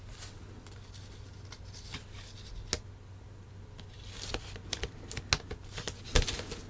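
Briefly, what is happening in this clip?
Record sleeves being handled.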